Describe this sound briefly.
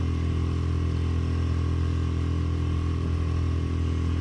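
Mercury 3.5 hp four-stroke outboard running steadily at top speed.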